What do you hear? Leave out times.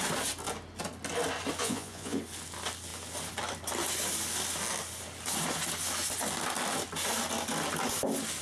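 Bubble wrap and plastic packaging crinkling and rustling in irregular bursts as it is handled, along with polystyrene foam packing being moved.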